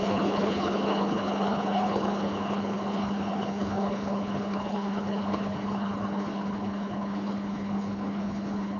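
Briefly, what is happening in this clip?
South Western Railway Class 444 Desiro electric multiple unit pulling away.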